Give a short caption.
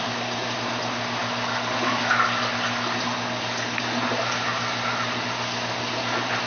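Aquarium filter and pump running, a steady rush of moving water over a low electrical hum, with a few brief louder moments.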